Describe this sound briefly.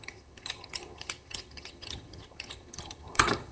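Small clicks and taps of a disassembled carbon-fibre Mini Rat folding knife's parts and a screwdriver being handled on a workbench mat.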